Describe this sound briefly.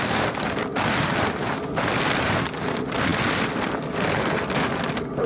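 Tent fabric of an awning room being gathered, folded and stuffed into its bag: continuous loud rustling and crinkling of the material.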